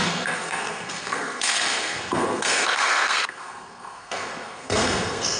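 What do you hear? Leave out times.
Table tennis rally: the ball clicks in quick succession off the bats and the table, each click echoing in the hall, with a few short high squeaks between the strokes.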